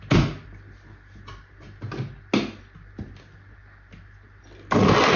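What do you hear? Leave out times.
SilverCrest SSMKH 600 A1 600 W countertop blender: a few sharp clicks and knocks as the lid is fitted onto the jug.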